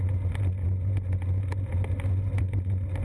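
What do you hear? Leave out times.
Loud, steady low rumble from a bicycle in motion, picked up by a seat-post-mounted GoPro Hero 2: wind and road vibration through the camera mount.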